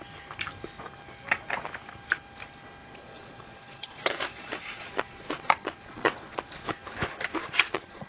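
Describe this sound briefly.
Eating sounds: plastic forks clicking and scraping in a plastic takeout tray, with chewing, as many short irregular clicks and smacks.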